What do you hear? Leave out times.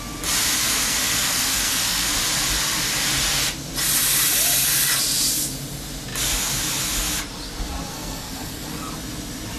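Hermle C400 CNC machining centre changing tools: three long loud hissing blasts over a steady mechanical rumble, typical of the air blast that cleans the spindle during a tool change.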